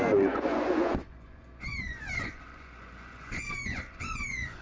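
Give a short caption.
CB radio receiver: a voice breaks off.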